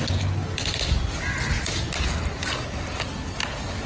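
Irregular sharp clicks and clacks of plastic toy excavators and dump trucks handled in gravelly sand, with grit rattling.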